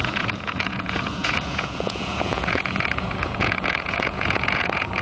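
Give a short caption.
Roller coaster train running along its steel track, heard from on board: a constant rumble with dense clattering and rattling from the wheels and cars, plus wind buffeting the microphone.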